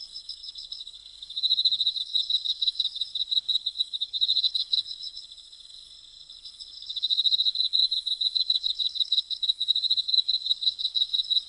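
Insects chirring in rapid, high-pitched pulsed trills, swelling into two loud stretches of a few seconds each over a quieter continuous chirring, then cutting off just before the end.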